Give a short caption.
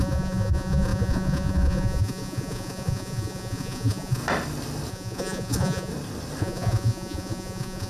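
Spicy webfoot octopus (jjukkumi) being stir-fried in bulk in a large pan: a steady sizzle with stirring and a few sharp clanks.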